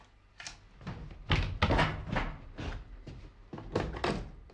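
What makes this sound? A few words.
control console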